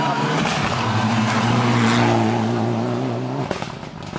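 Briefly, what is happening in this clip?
Rally cars passing at speed, one after another in about four swells, engines revving hard with the pitch rising and falling through gear changes.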